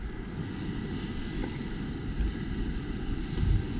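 Wind rumbling on the microphone over the wash of breaking surf.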